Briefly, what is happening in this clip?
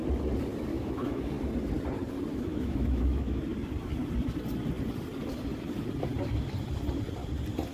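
Underground rail station ambience: a steady low rumble and hum from station machinery such as running escalators, with scattered clicks and knocks.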